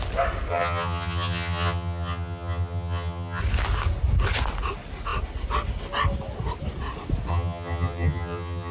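A dog whining and panting, with many short scratchy clicks throughout.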